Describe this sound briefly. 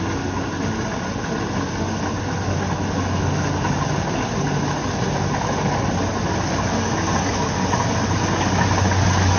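Rice combine harvester running steadily as it cuts through the rice.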